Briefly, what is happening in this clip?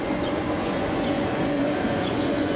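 Electric regional trains running through a station: steady traction-motor hum with a whine that slowly falls in pitch, and faint regular wheel clicks over the rails.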